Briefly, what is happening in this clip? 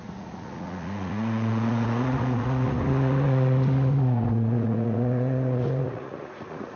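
A sequence of sports cars accelerating hard.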